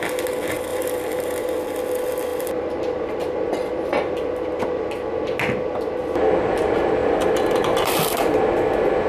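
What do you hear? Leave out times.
Stick (arc) welding in short bursts.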